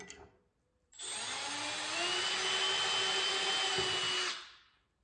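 Cordless drill drilling holes to attach a metal drawer slide rail. A short blip of the motor comes about half a second in, then a steady whine of about three seconds that rises a little as it speeds up and stops around four and a half seconds in.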